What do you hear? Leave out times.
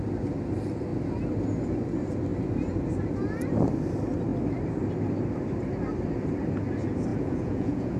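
Steady turbofan engine and airflow noise inside the cabin of an IndiGo Airbus A320, heard from a window seat beside the wing, with one brief knock late on.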